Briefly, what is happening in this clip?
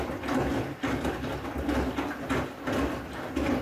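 Front-loading washing machine drum tumbling a wet load of clothes.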